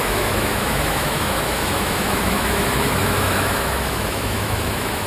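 Steady low rumble and hiss of city background noise, with traffic sound.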